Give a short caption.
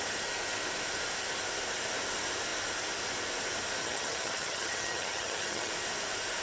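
Handheld hair dryer running steadily as it blows on long hair: a constant rush of air with a faint thin whine in it.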